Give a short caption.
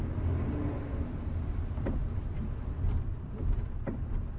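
Interior drive noise of a converted-bus motorhome on a rain-wet road: a steady deep engine rumble with tyre and road hiss.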